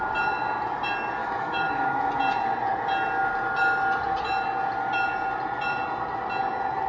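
G scale model diesel switcher's sound unit ringing its locomotive bell about twice a second over a steady engine hum.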